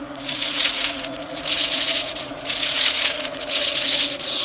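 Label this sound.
chains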